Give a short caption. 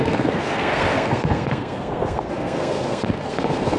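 Aerial fireworks display: a dense, unbroken barrage of bangs and crackles, many overlapping, over a steady rumbling haze of further explosions.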